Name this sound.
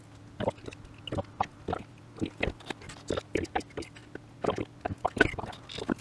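fuse box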